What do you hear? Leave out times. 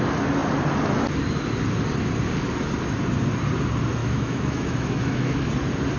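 Steady street noise: traffic hum and general outdoor din.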